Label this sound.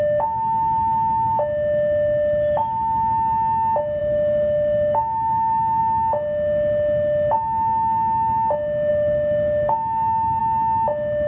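level-crossing alarm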